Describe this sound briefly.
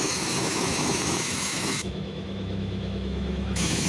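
Compressed-air spray gun hissing steadily as it sprays thick stone-chip underbody coating.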